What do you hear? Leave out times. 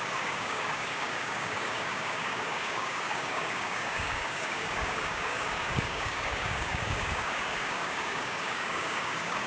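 A small waterfall splashing into a rock pool, a steady rush of water.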